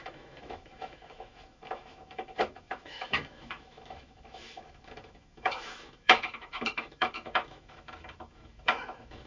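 Screwdriver working crosshead bolts up into a hardwood workbench top from underneath: irregular clicks, knocks and scraping of the bit in the bolt heads and of wood, a little louder about five and a half seconds in. The bit tends to slip out of the crosshead under pressure, risking stripped heads.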